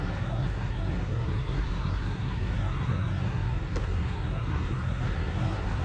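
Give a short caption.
Suzuki Bandit 650's inline-four engine through an aftermarket Black Widow exhaust, idling steadily.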